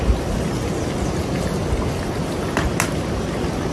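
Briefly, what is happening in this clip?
Brown trout sizzling steadily in a frying pan on a propane camp stove, under a low wind rumble on the microphone.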